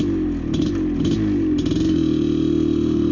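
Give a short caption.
Dirt bike engine running.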